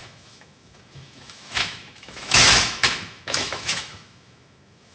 Sedbergh, Cumbria, UK - Looms in Farfield Mill
Farfield Mill has an attic full of old looms which local artisans use. This is the sound of one of the looms being operated. You can hear the lovely acoustics of the old mill building.